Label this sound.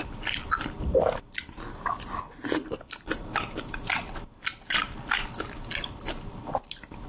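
chewing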